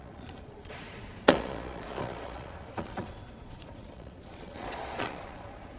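Hand tools being handled in an engine bay: one sharp metallic click about one and a half seconds in, then a few lighter clicks and clinks with some rustling.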